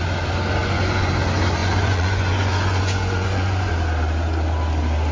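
Diesel engine of a Hino three-axle cargo truck running as the truck drives slowly over a gravel road: a steady, heavy low drone with a rough noise over it.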